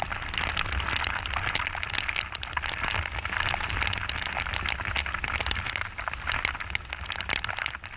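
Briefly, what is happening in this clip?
Heavy rain beating close to the microphone while riding a motorcycle: a dense, unbroken crackle of drop hits over a steady hiss.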